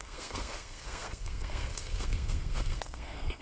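Footsteps moving through grass, with a steady low rumble under them that stops shortly before the end.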